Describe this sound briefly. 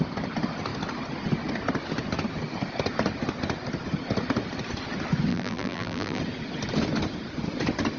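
Miniature railway train running along the track, heard from the riding carriage: a steady rumble with constant small clicks and rattles of the wheels and carriage on the rails.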